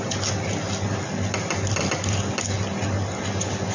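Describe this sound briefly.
Metal spoon clinking and scraping against a ceramic rice bowl during a meal, in scattered light clicks.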